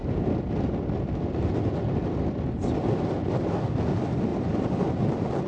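Wind buffeting the microphone: a steady, fluttering low rumble, with one brief click about two and a half seconds in.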